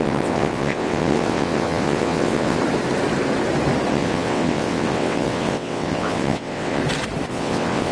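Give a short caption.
Steady rushing of a shallow, rocky river.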